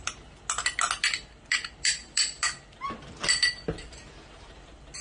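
A spoon clinking and scraping against a small glass bowl as minced garlic is knocked out into a pan: a quick run of a dozen or so sharp clinks, some briefly ringing, which stop about three and a half seconds in.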